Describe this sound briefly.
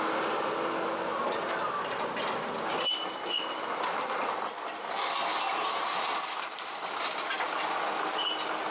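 Komatsu PC78MR-6 compact excavator's diesel engine running steadily with a constant hum while the machine travels on its tracks. High squeaks and clicks come and go.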